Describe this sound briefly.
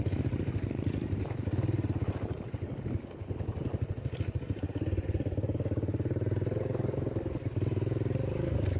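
Small motorcycle engine running steadily while riding, its level rising and falling.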